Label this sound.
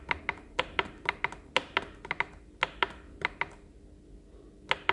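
push button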